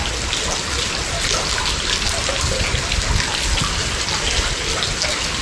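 Rain and drips pattering onto water: a steady hiss scattered with many small drip ticks.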